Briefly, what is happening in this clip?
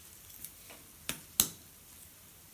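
Light clicks of silicone tongs lifting and setting pancake strips.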